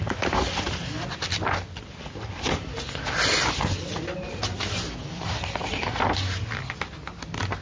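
Pages of a thick paperback book being turned and riffled by hand: paper rustling, with scattered sharp flicks and taps and a longer swish of pages about three and a half seconds in.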